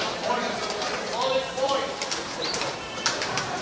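A racquetball being bounced on the hardwood court floor before a serve, a few light, sharp bounces in the second half, over faint voices.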